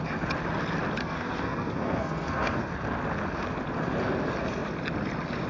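Strong wind buffeting the microphone over choppy water lapping around a kayak, a steady rushing noise with a few faint light knocks.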